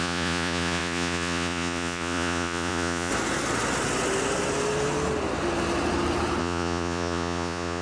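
Flatbed tow truck engine pulling away. The engine note rises steadily for about five seconds, drops suddenly as the truck shifts up a gear, then holds steady. The sound fades out near the end.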